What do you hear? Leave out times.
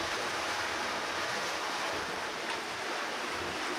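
Steady rush of wind and sea around a sailing catamaran under way, with wind buffeting the microphone and a few faint taps.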